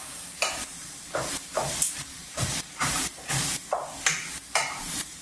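Wooden spatula stirring flour into sweated celery, onion and leeks in a stainless steel sauté pan. It makes repeated scraping strokes, two or three a second, over a light sizzle.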